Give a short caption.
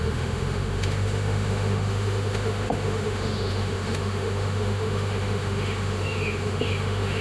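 Honeybees buzzing in a steady low drone around an open hive.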